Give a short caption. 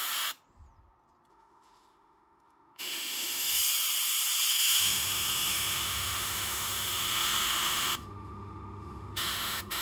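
Fengda airbrush spraying paint in two long spells of steady hiss.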